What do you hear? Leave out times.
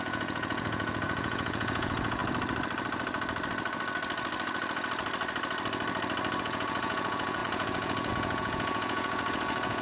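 Two-wheel walking tractor's single-cylinder diesel engine running steadily under load with a knocking chug as it drives its cage wheels through flooded paddy mud.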